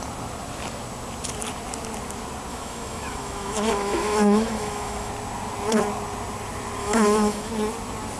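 Honeybees buzzing around an opened hive. Single bees fly close past the microphone with a louder pitched buzz about halfway through and again near the end, and there is one sharp tap a little after the first pass.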